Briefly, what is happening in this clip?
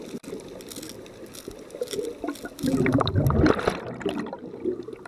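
Underwater sound of scuba bubbles gurgling and rushing, heard through the camera's waterproof housing.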